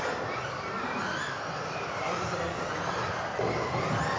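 A pack of electric RC off-road buggies racing: motors whining and shifting in pitch as the cars speed up and slow down, over a steady hiss of tyres on the track surface. About three and a half seconds in, one car's whine rises sharply as it accelerates.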